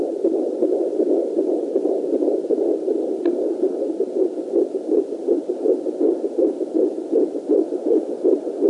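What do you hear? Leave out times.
Fetal heartbeat at nearly 15 weeks, played through a handheld home fetal Doppler's speaker: a fast, steady whooshing pulse.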